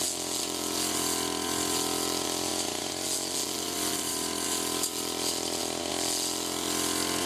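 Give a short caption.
Two-stroke backpack brush cutter running at working speed, its 40 cm metal blade cutting grass. The engine note rises and dips slightly as it works.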